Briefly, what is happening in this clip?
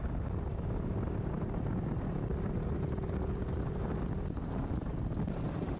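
1951 Indian Chief's flathead V-twin engine running as the motorcycle is ridden along, heard from the rider's seat.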